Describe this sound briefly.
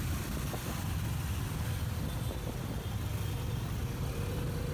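Riding pillion on a motor scooter in dense city traffic: a steady low rumble of the scooter and wind, with surrounding motorbikes and cars going by.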